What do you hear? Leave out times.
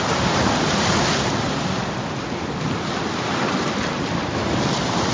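Ocean surf breaking and washing against a rocky shore.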